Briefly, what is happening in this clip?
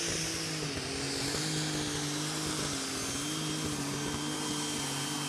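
Turbocharged Super Stock pulling tractor's engine at full power during a pull.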